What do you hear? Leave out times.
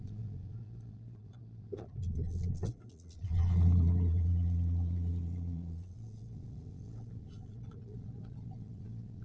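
Car engine and road noise heard from inside the cabin.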